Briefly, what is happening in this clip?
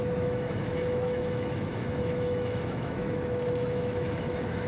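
Jet airliner cabin noise on approach: a steady rushing roar of engines and airflow with a constant mid-pitched hum running through it.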